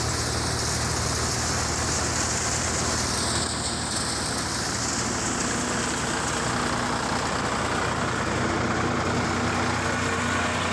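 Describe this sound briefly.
Tractor engine driving a Vijay Khurai multi-crop thresher: a steady low engine drone under a broad, even rushing noise from the running machine.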